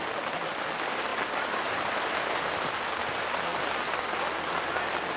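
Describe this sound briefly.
Rain falling steadily on an umbrella held over the camera, an even hiss with no breaks.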